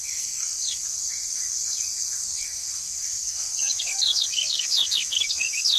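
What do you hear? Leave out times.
Lombok yellow white-eyes (kecial kuning) singing in rapid bursts of quick, high rising chirps, the bursts coming and going, over a steady high-pitched hiss.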